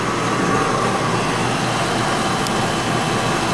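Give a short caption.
Steady background noise, even and unbroken, with faint distant voices and a couple of light clicks.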